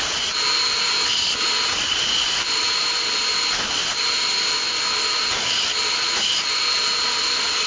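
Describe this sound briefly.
A few light knocks.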